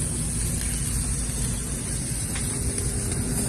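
Ribeye steaks sizzling on a very hot propane grill's searing grate, a steady hiss over a low steady hum.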